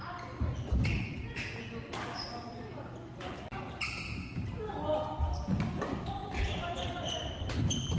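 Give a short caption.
Badminton rackets striking a shuttlecock in fast doubles rallies: sharp, irregular hits with footfalls, ringing in a large reverberant hall.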